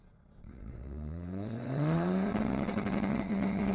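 An off-road 4x4's engine revving hard as it accelerates away. Its pitch climbs for about a second and a half and holds at high revs, then drops at a gear change near the end and starts to climb again.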